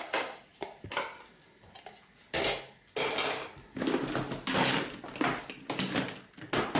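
Hard plastic clattering and knocking as vintage game consoles and their handheld controllers are picked up and moved about on a wooden table. The knocks are light and scattered at first, then come thicker and louder from about two and a half seconds in.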